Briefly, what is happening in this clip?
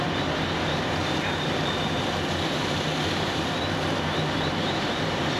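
Fire engine's diesel engine running its pump, a loud steady drone with a low hum, under the hiss of hose streams spraying onto a vehicle fire.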